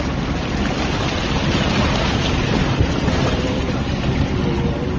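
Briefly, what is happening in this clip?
Wind buffeting the microphone over the splash and rush of choppy waves alongside a small sailing yacht under way.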